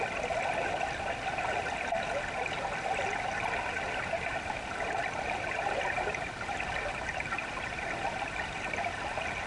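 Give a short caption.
Muffled underwater ambience picked up by a submerged camera: a steady watery hiss with a couple of brief faint ticks.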